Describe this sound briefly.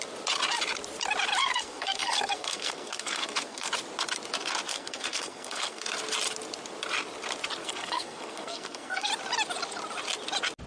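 Irregular clicking and rattling from hands working the MotorGuide Xi5 trolling motor's coiled curly cable and plastic parts as the cable is stretched out, with birds chirping in the background.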